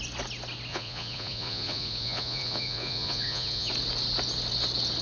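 Chorus of insects making a steady high-pitched drone that grows slowly louder.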